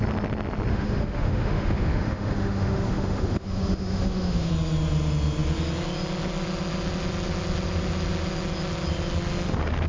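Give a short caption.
DJI Phantom quadcopter's four electric motors and propellers whirring in flight, heard close up from the drone itself.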